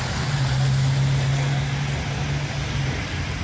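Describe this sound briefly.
An engine running steadily nearby with a low hum under a steady hiss.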